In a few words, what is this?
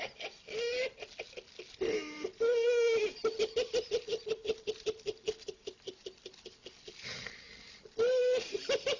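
laughter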